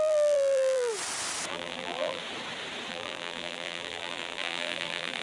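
A loud, long held yell that falls in pitch and stops about a second in, then the steady rushing of a waterfall cascading down a rock face.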